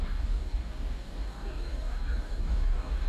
cologne, ebertplatz, ubahnstsation, fahrt zum hbf - koeln, nord, ebertplatz, ubahnstation, abends
soundmap: köln/ nrw
gang von eingang platz über rolltreppe zu bahngleis der u-bahnstation - bis einfahrt bahn, abends
project: social ambiences/ listen to the people - in & outdoor nearfield recordings